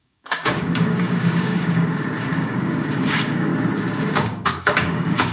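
Pipe-bending machine at work on a thin pipe: a steady motor hum starts abruptly about half a second in and cuts off just before the end, with sharp metallic clicks and knocks over it.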